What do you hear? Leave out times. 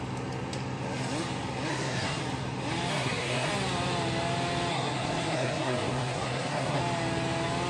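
Engines of tree-removal equipment running steadily with a low hum.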